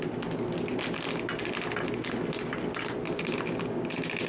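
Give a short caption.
Cheese packet crinkling and crackling in irregular bursts of rapid clicks as it is opened and the shredded cheese is shaken out over the chicken.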